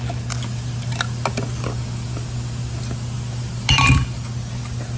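A steel-backed brake pad clinking against a rusty four-piston disc brake caliper as it is worked by hand: a few light taps, then a short, louder metallic clatter about three and a half seconds in. A steady low hum runs underneath.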